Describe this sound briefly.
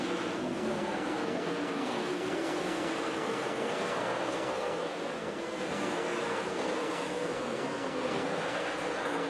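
V8 dirt late model race cars running laps at racing speed, the pack's engines rising and falling in pitch as the cars accelerate down the straights and lift for the turns.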